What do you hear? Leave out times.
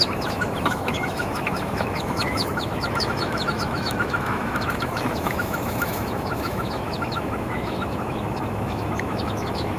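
Wood duck hen and her ducklings calling on the water.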